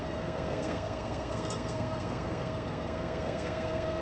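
Steady low mechanical hum, like an idling engine, with a constant thin whine above it.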